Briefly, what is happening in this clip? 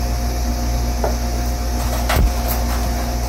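A kitten scratching and digging in cat litter in a litter box, faint and intermittent, over a steady low hum.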